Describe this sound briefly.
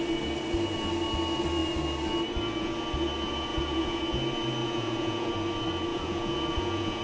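Food-processor motor running steadily with a whine, spinning a plywood disc while a steel rasp is held against its edge and scrapes it true.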